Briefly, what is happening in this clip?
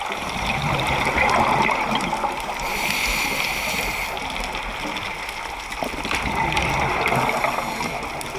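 A scuba diver's regulator breathing, heard underwater.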